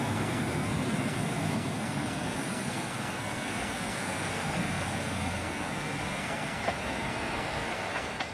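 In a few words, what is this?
diesel train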